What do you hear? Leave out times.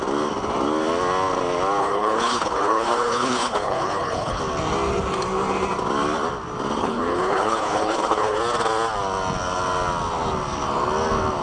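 Dirt bike engine running hard as it is ridden around a motocross track, its revs climbing and dropping again and again with throttle and gear changes, heard up close from a camera mounted on the bike.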